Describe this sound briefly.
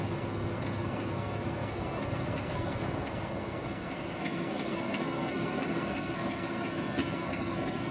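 Sulzer 12LDA28 diesel engine of a Romanian 060-DA (LDE2100) locomotive starting up.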